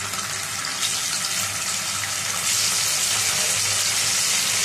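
Bele fish sizzling in hot mustard oil in a wok as the pieces are slid in one by one. The frying hiss steps up louder about a second in and again near the middle as more fish go into the oil.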